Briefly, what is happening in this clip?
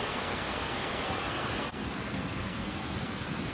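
Waterfall pouring over rock ledges into a pool: a steady rushing.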